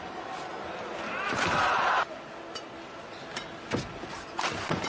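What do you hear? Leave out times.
Badminton rally.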